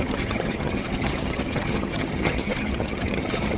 Walking around with a baby buggy. recorded with a h4n
Ulm, Germany, 26 September 2012